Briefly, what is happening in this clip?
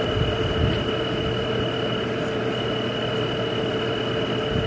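Night chorus of insects and frogs: a steady high insect trill over a lower steady drone, with scattered short low croaks.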